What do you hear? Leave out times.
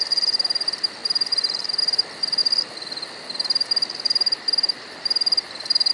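Crickets chirping: runs of short, shrill chirps over a fainter, very high, fast trill.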